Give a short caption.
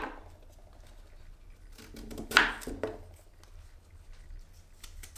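Kitchen knife slicing lengthwise through a peeled zucchini and knocking on a plastic cutting board.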